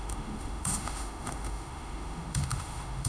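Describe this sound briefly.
Computer keyboard keystrokes while code is being typed.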